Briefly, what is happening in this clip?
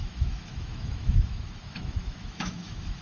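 Steady high trill of crickets. Low rumbles come and go.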